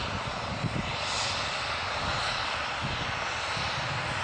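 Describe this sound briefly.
Boeing 737-800's CFM56-7B turbofan engines running at taxi power as the airliner turns on the runway.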